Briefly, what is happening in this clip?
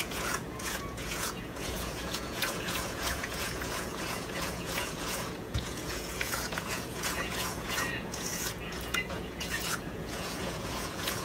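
Silicone spatula stirring and scraping against a stainless steel mixing bowl as an egg is beaten into a creamy batter.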